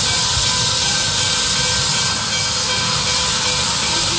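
Nickel Plate Road 765, a 2-8-4 Berkshire steam locomotive, venting steam with a steady, loud hiss.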